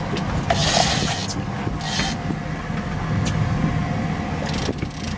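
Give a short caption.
A boat motor running steadily, a low rumble with a faint steady whine above it, and scattered sharp clicks and knocks.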